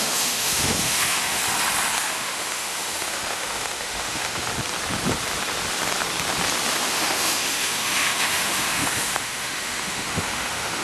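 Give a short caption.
Steady rain splashing on a wet, puddled asphalt street.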